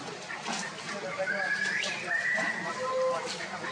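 A monkey's high-pitched drawn-out call, rising then holding steady, about one and a half seconds in, followed by a few shorter, lower calls; scattered light clicks throughout.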